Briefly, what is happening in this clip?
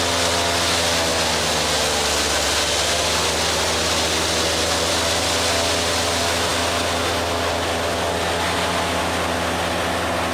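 Safari tour bus engine running steadily, heard from on board.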